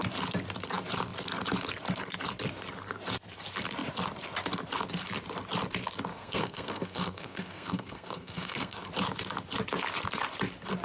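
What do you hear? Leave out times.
Clear, jelly-like slime squelching wetly as hands squeeze and knead it in a bowl, with a dense, constant crackle of small pops as air pockets in it burst.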